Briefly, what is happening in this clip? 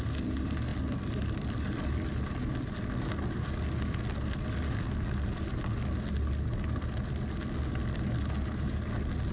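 Mountain bike rolling down a gravel and dirt road: a steady low rumble from the tyres, with frequent small clicks and rattles over loose stones.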